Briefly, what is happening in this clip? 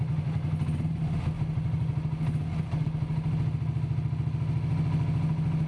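Motorcycle engine idling steadily.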